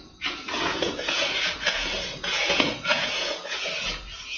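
Metal spatula scraping around the bottom and sides of a karahi in repeated strokes, about one a second. It is stirring thick, reducing milk (khoya) nonstop so that it does not stick to the bottom and burn.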